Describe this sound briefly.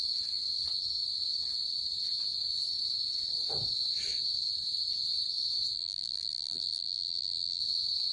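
Crickets chirring in a steady, unbroken high-pitched chorus, with a few faint soft taps now and then.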